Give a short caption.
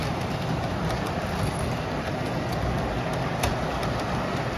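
Atlas Multi-Max auto carriers on an O-gauge model railway rolling past: a steady rumble of metal wheels on the rails.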